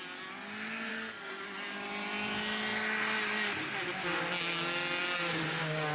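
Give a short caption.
Peugeot 206 rally car at full stage pace, its engine revving hard, the pitch repeatedly dropping and climbing again as it brakes, shifts and accelerates.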